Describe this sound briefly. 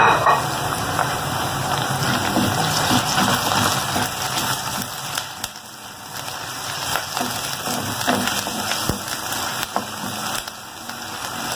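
Ginger, garlic, green chillies and curry leaves sizzling in hot oil in a clay chatti, sautéed until their raw smell goes. They are stirred with a wooden spatula that knocks against the pot a few times.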